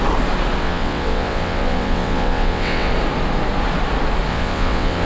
Inside a passage with stores for more expensive clothes, a hair stylist and some doctors. A modernistic, cold reverbing stone and glass architecture.
An artificial laugh in an empty atmosphere. In the distance the clock bell play of the shopping zone.
Projekt - Stadtklang//: Hörorte - topographic field recordings and social ambiences
Essen, Germany, 9 June